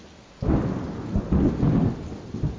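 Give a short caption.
Steady rain falling.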